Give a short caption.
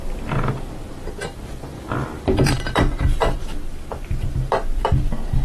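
Light plastic clicks and rustles as gloved hands slide a trading card into a soft sleeve and rigid plastic top loader and set cards down, in scattered small taps.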